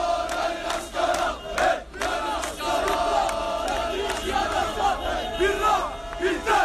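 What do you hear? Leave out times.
A large crowd of protesters chanting and shouting slogans together.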